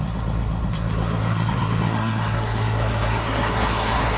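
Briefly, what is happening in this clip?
Steady low drone of a semi truck's diesel engine at cruise, heard from inside the cab, with road and tyre noise.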